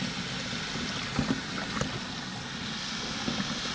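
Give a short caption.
A kitchen faucet runs steadily, its stream pouring into a person's open mouth and splashing into a stainless steel sink as a constant hiss.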